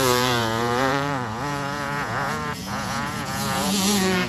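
Motocross bike engine revving hard and close, its pitch climbing and dropping again and again as the throttle is opened and shut.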